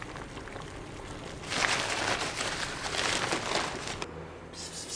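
Paper grocery bag rustling and crinkling as it is handled and opened. The rustling starts about two seconds in and lasts a couple of seconds, with a shorter, sharper rustle near the end.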